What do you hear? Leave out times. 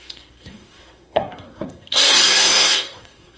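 Cordless drills pre-drilling pilot holes and driving screws into a wooden fence. Several spells of running come one after another.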